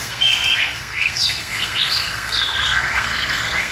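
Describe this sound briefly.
Birds chirping outdoors.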